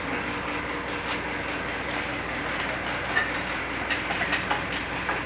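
Mitsubishi Canter dump truck's diesel engine idling steadily, with a few light clicks and knocks in the second half.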